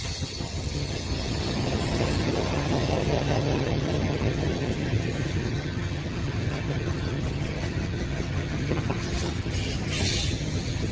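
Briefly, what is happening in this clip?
Freight train tank cars rolling past close by: a steady heavy rumble and clatter of steel wheels on the rails, with high-pitched wheel squeals a few times.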